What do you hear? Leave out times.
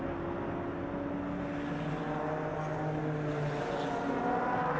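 Several SUPER GT race cars braking hard into a chicane and accelerating out, their engine notes overlapping, some dropping in pitch as they slow and downshift and others rising as they power away.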